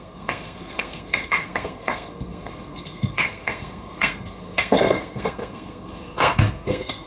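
Wooden rolling pin rolling out dough on a floured countertop: scattered light knocks and taps as the pin rolls and is set down, with a louder knock near the end.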